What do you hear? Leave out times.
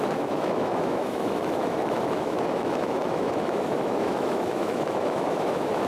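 Surf washing onto a beach, mixed with wind buffeting the microphone: a steady rushing noise.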